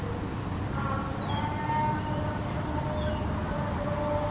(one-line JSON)
{"title": "Mortsel, Mortsel, België - Scrap & Metal Buyers", "date": "2013-05-01 14:00:00", "description": "Scrap & Metal Buyers driving street to street", "latitude": "51.16", "longitude": "4.47", "altitude": "18", "timezone": "Europe/Brussels"}